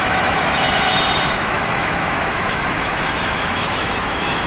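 Steady road traffic noise heard from a cycle rickshaw moving along a busy city road. A thin high tone is heard for about the first second and a half.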